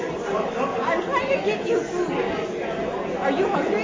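Crowd chatter: many people talking at once in overlapping conversations.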